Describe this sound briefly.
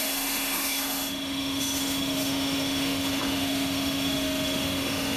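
Woodmaster WM-442R double-end cut-off saw running with a steady motor hum and whine.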